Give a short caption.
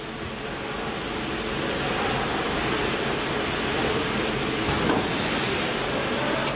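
Steady mechanical hiss and rumble of a 25 kW high-frequency PVC welding machine running.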